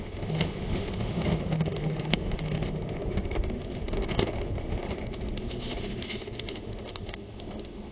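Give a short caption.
Mountain bike rolling along a dirt trail: knobby tyres crunching and hissing over the packed dirt and leaves, with scattered clicks and rattles from the bike over bumps and a steady low rumble.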